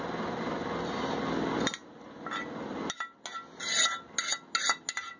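Steel ladle scraping and knocking against a frying pan as chicken masala is spooned out onto rice in a metal pot: a quick run of sharp metallic clinks and taps in the second half. Before that, a steady rushing noise that cuts off about one and a half seconds in.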